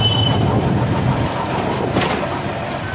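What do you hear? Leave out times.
Auto-rickshaw running through the street, its engine humming steadily, with a few knocks and rattles from the ride.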